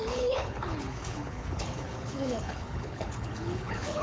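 Children's voices: short, high-pitched wordless calls and exclamations, the loudest just before half a second in, with a few light clicks and knocks in between.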